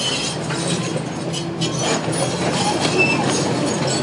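Crawler bulldozer working: a diesel engine running under steady load, with the steel tracks clanking and squealing and sharp metallic clinks and scrapes as it pushes into wrecked cars.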